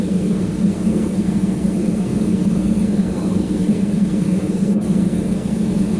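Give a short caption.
Small gravity-feed paint spray gun hissing steadily as it sprays a base coat, over a steady low drone; the hiss breaks off for an instant several times.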